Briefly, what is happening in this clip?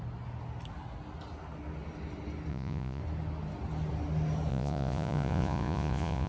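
Heavy diesel vehicle engines running: highway traffic with trucks and buses.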